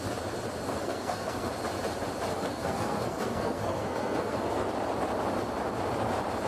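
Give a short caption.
Steam locomotive, the Bel-Del's 2-8-2 Mikado #142, working along with its passenger cars, heard from a vehicle driving alongside. It is a steady, even rumble and rush mixed with the vehicle's own road noise, with no clear beat.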